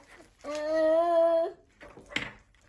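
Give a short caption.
A young child's voice holding three long, drawn-out sung notes.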